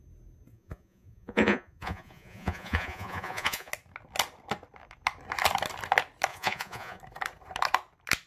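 Clear plastic packaging crinkling and crackling in the hands in irregular bursts, with a few sharp clicks, as small toy parts are worked out of it. It starts about a second in and stops shortly before the end.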